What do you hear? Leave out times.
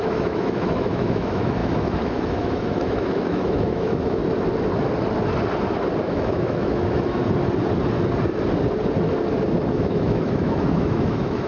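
Miniature ride-on tram running along narrow-gauge track: a steady rumble of wheels on rail with a motor whine that gently rises and falls in pitch as the speed changes.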